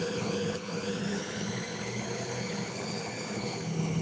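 Benchtop stainless-steel bowl cutter running at speed, its blades chopping salted pork and beef mince with ice water into a smooth sausage emulsion. A steady motor whine with several high tones over a churning noise, the pitch creeping up slightly in the first second or so.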